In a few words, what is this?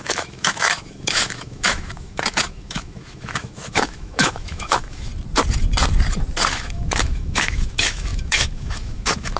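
digging tools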